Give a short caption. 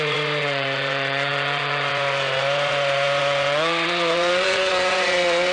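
Two-stroke chainsaw felling a large tree. It runs at high revs under load, its pitch sagging and recovering.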